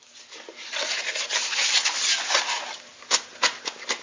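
Hands rubbing and scraping cardboard packaging while working a snugly fitted small box out of a cardboard product box, followed by a few sharp taps and knocks of cardboard near the end.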